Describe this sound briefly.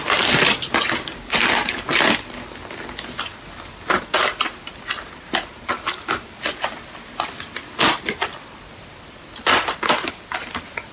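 Plastic mailer bag rustling and small cardboard boxes being handled and set down, in scattered sharp clicks and crinkles that come in clusters with short quiet gaps between them.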